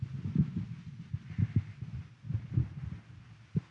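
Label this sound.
thuds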